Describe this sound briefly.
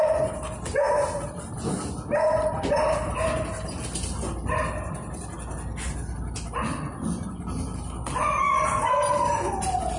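Shelter dogs barking in kennels.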